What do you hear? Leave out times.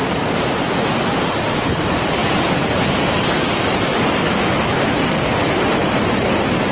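Heavy surf breaking on a rocky shore, the waves washing over a rock ledge into a tide pool: a steady rush of water that swells and eases slightly.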